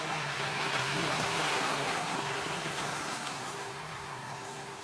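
A passing vehicle: a broad rushing noise that swells to a peak about two seconds in and then fades, over a steady low hum.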